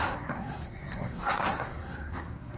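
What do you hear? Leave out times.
Self-adhesive rubber foot strip being peeled off the underside of an HP 14 laptop: quiet, irregular clicks and crackles as the strong adhesive lets go.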